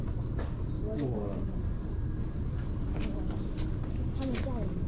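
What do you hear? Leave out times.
Steady, high-pitched chorus of insects buzzing without a break in woodland, with faint distant voices and a few light clicks underneath.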